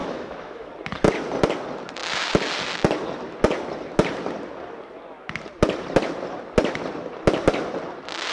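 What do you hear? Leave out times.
Professional fireworks cake firing: a rapid, uneven series of sharp launch thumps and bursting bangs, with several stretches of dense crackling where crackle stars break in the sky.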